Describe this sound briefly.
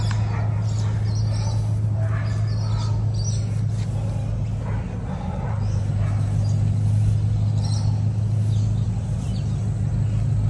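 Birds chirping on and off over a steady low hum.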